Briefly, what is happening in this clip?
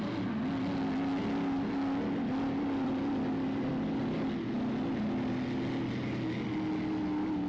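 Grand Prix hydroplane engines running flat out in a race.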